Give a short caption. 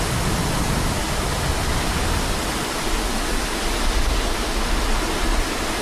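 Moderate wind blowing through trees and bushes.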